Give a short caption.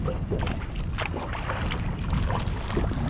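Small waves slapping and knocking irregularly against the hull of a bass boat, over a steady wash of water and light wind.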